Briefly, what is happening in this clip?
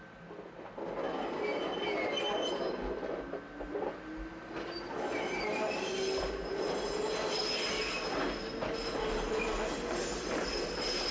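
Ichibata Electric Railway 2100 series two-car electric train moving slowly across the station's tracks.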